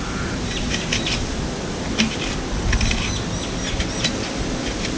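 Knife scraping and tapping at a tough coconut: scattered faint clicks and scrapes, with a few short high chirps in the background.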